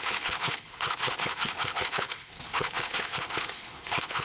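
Airsoft gun firing in four bursts of sharp, evenly spaced shots, about seven a second, with brief pauses between the bursts.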